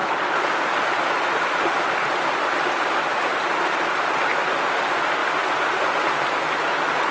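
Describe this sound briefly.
Small waterfall cascading over stepped rock ledges.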